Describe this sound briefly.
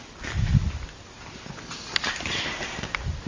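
A handheld camera being shaken.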